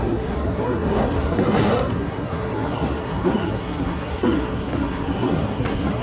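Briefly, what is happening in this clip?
Interior running noise of a Keikyu 1000 series EMU at speed.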